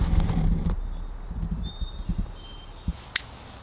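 Low knocks and bumps of a cardboard box being handled on a metal mesh table, loudest in the first second. A single sharp click comes about three seconds in. Faint bird chirps sound high in the background.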